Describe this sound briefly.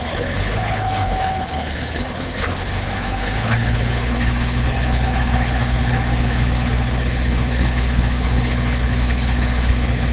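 2004 Iveco 35C10 tipper truck's diesel engine idling.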